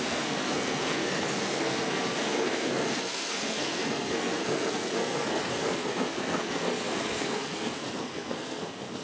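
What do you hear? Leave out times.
Subway train running along an elevated outdoor platform: a steady rumble and clatter of wheels on rails with a faint whine.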